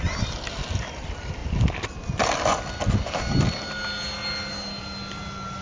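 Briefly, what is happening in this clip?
Radio-controlled model airplanes landing roughly.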